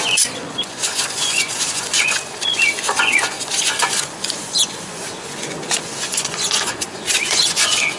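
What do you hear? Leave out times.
Hand tools and steel brake parts clinking and knocking in irregular, sharp taps as the brake caliper and its bracket bolts are taken off a car's front wheel knuckle.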